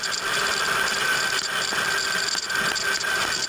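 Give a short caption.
RC crawler truck's motor and drivetrain running steadily as it drives over a rough dirt trail, a constant high whine with continuous rattling of the chassis and onboard camera gear.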